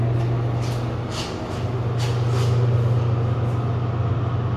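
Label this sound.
mechanical hum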